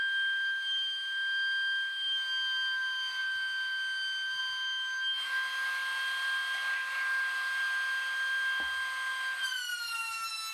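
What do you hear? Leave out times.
DeWalt DW735 benchtop thickness planer running with a steady high-pitched motor whine over a light hiss.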